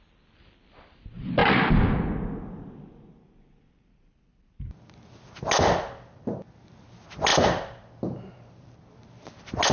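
Driver heads striking golf balls off a tee in an indoor hitting bay: four sharp strikes, one about one and a half seconds in and three more in the second half roughly two seconds apart, each dying away quickly.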